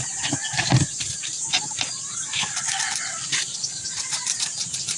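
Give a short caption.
Rustling and crackling of a woven plastic sack and plastic-wrapped foam float bundles being handled and packed into it: a steady run of irregular sharp crinkles and clicks.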